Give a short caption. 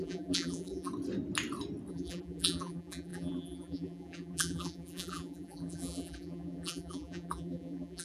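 A person chewing food close to the microphone, with many short, wet mouth clicks and smacks scattered throughout, over a faint steady hum.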